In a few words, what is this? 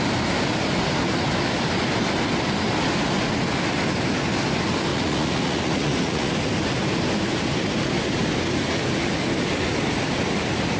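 waterfall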